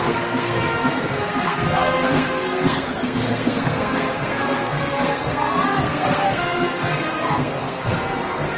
Aarau, Maienzug, Rathausgasse, Schweiz - Maienzug 2
Continuation of the Maienzugs. Due to noise there are three cuts in this recording. You hear first applause for the brassband of Maienzug 1 and their version of Michael Jackson's Thriller, other brass bands (one quote Smoke on the Water), and again the Burschenschafter with their strange rituals of singing and stamping.
Aarau, Switzerland